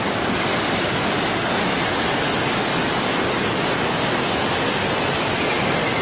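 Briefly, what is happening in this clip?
Steady, even rush of white water pouring over a rocky stream cascade at a small waterfall.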